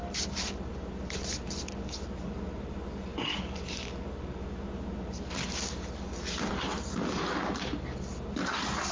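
Scattered short scuffs and taps, some single and some in quick clusters, over a steady low electrical hum.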